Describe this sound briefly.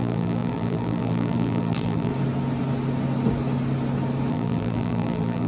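KC20VS bench mill's spindle motor running steadily with a low hum, the tool spinning without cutting.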